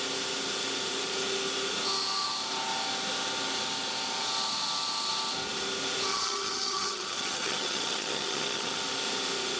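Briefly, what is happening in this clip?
Hydraulic power unit of a 1999 Strippit LVD 165-ton CNC press brake running with a steady whine.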